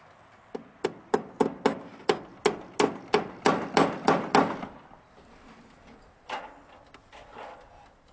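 Hand hammer nailing into wood: a run of about a dozen sharp blows, roughly three a second, then two lighter blows a few seconds later.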